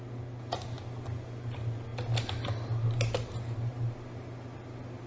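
Computer keyboard keys tapped in a few short runs of clicks between about one and three and a half seconds in, over a low hum that stops about four seconds in.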